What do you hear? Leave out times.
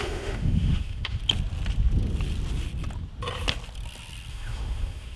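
BMX bike tyres rolling over concrete skatepark ramps: a steady low rumble.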